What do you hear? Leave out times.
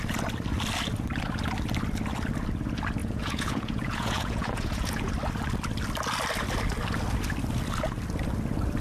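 A boat's engine running steadily.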